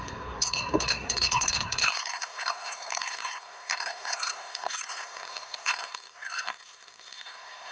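Glass stirring rod clinking quickly against the side of a glass beaker for a second or so, then scraping and squeaking around the glass as the solution is stirred.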